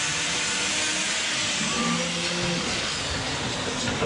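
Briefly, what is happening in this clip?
Hoof trimming on a cow in a metal chute: a few knocks and clanks.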